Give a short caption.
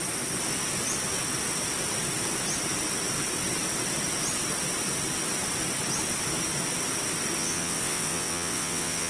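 A chorus of insects in the fields keeps up a continuous high-pitched trill.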